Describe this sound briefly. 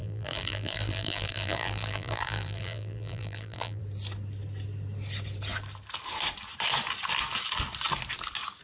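Knife cutting the backbone out of a raw whole chicken: sharp cracks as the blade goes through rib bones and joints, with tearing of skin and flesh in between.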